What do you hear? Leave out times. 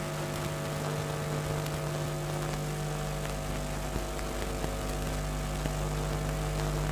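Steady electrical mains hum with hiss from a public-address sound system left open between scenes.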